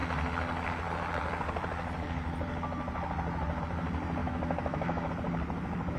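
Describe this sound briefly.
Light single-engine helicopter flying low near the ground. Its rotor gives a fast, steady chop over the engine noise, loud and unbroken.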